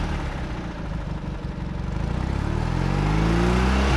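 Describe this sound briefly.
1963 NSU Sport Prinz's small air-cooled two-cylinder engine being revved again and again, each blip rising and falling in pitch.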